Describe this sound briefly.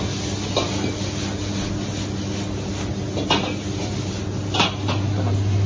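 Noodles sizzling in a wok over a gas wok burner, with a metal ladle stirring and clinking against the wok a handful of times.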